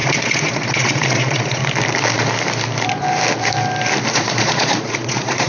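Shoti flour, a coarse starch with small hard lumps, poured into a stainless steel bowl. The lumps make many small, irregular ticks and taps against the metal.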